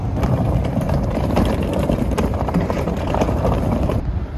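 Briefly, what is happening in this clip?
A low steady rumble.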